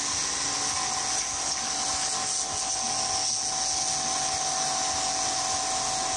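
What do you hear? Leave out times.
Starq W3 1800W electric pressure washer running steadily, its motor giving a high, even whine over the hiss of the water jet spraying the ground.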